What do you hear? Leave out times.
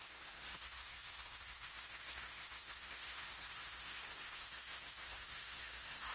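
A chorus of insects chirring in a meadow.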